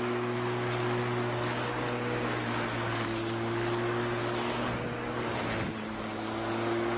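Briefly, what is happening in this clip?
Bosch Rotak 34R corded electric rotary lawn mower running at full speed, its 1300 W motor and 34 cm steel blade cutting long grass.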